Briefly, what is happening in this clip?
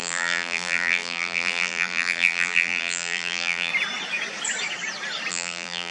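Red-whiskered bulbul singing.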